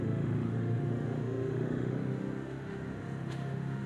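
A motor vehicle's engine running, a steady low drone that eases off about two and a half seconds in.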